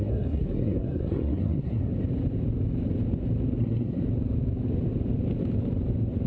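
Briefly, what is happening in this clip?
Single-cylinder dual-sport motorcycle engine running at a steady speed while riding a gravel trail, heard from the handlebar-mounted camera with wind rush and rattling mixed in.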